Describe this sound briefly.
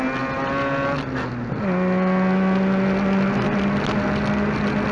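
Mazda RX2 rally car's rotary engine driven hard, heard from inside the cabin.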